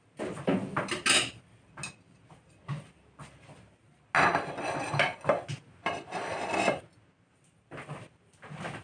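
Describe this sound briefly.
Dishes being handled and set down on a table: irregular clatters, knocks and scrapes of serving trays and a china plate, some with a brief ring.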